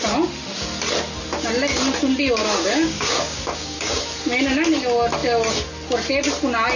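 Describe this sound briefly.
Metal spoon stirring and scraping chicken pieces around an aluminium kadai while the oil and masala sizzle.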